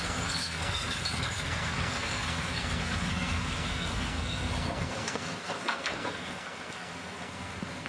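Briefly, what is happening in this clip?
Heavy diesel earthmoving machinery, bulldozer or dump truck engines, running under load.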